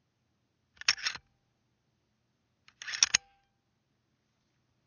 Sound effects > Other mechanisms, engines, machines
Glock17 Slide
Racking and releasing a Glock 17's slide. GLOCK 17 SLIDE